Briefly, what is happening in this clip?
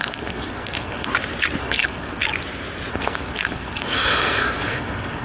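Close-miked eating sounds: a man chewing biryani with his mouth open, a steady stream of wet smacks and clicks, with a few longer, louder bursts.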